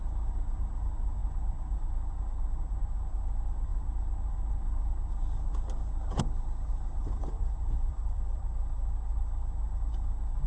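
Steady low rumble of a car idling, heard from inside the cabin, with one sharp click about six seconds in.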